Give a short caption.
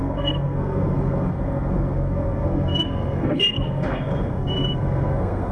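Single-cylinder engine of a Hero XPulse 200 motorcycle running at low speed and idling as it pulls up to a fuel pump, a steady low drone, with a few short high beeps and a brief knock.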